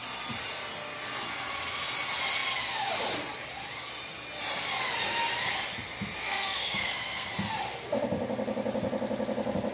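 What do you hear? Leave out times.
Compressed-air spray gun hissing steadily over the even hum of its compressor, spraying finish onto a wooden table. Before it, a louder rough whirring swells and fades several times.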